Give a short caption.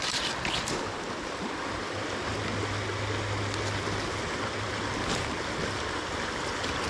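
Creek water running over a shallow riffle: a steady rushing, with a few short knocks.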